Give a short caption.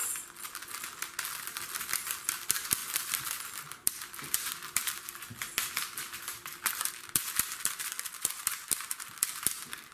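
Rapid, irregular clicking and crinkling rustle, mostly high-pitched.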